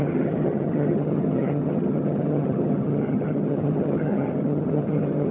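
Steady drone of an aircraft's engine heard from inside the cabin in flight.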